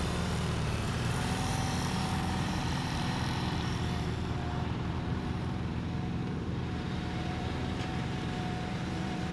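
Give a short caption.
Small engines of riding garden tractors running, the engine note dipping and rising as they are throttled and driven around.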